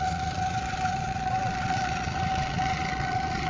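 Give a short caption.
A loud, unbroken high-pitched tone, like a siren held on one note, runs over the low rumble of a KAI CC203 diesel-electric locomotive's engine.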